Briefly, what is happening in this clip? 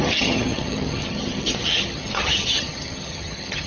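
Flip-flop footsteps and scuffs on paving tiles, with scattered light taps and clicks.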